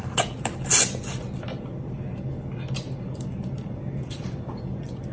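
Close-up eating sounds: lips sucking and smacking at small pieces of boiled lobster shell, with scattered sharp clicks, the loudest about a second and a second in, over a faint steady low hum.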